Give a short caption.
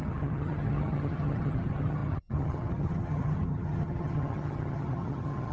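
Jet engines of cargo airliners on final approach: a steady low rumble with a faint whine.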